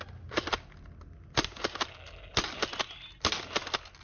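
Nerf Ranger pump-action dart blaster being pumped and fired, giving sharp plastic clacks and pops in quick pairs about once a second.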